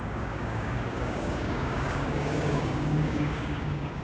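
A road vehicle passing close by on a city street: its engine hum and noise swell to a peak about three seconds in, then fade.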